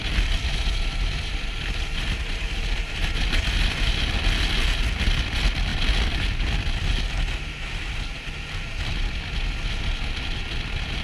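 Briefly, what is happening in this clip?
Motorcycle riding at road speed: steady wind rush over the camera microphone with low buffeting rumble.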